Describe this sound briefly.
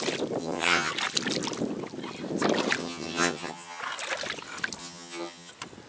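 Shallow seawater sloshing and splashing around a groping hand and wading rubber boots.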